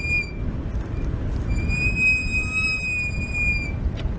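High, steady squeal from a first-generation Ford Raptor pickup crawling slowly over rocks. It sounds in two long stretches, breaking off about half a second in and returning more than a second later, over a low rumble.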